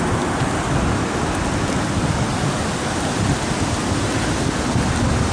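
Steady outdoor street noise at night: an even hiss over an uneven low rumble.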